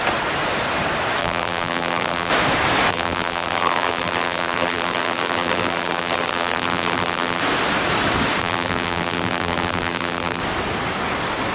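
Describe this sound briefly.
Ocean surf surging through a narrow rock channel.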